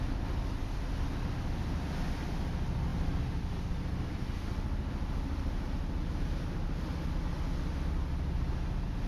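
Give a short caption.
Wind buffeting the microphone and the wake rushing on a passenger ferry's open stern deck under way.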